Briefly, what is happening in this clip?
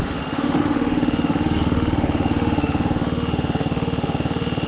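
Dirt bike engine revving up and down in short blips as the bike is ridden over a rough trail.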